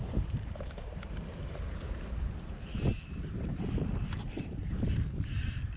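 Wind rumbling on the microphone, with a run of short, broken ratchet-like rasps starting about three seconds in.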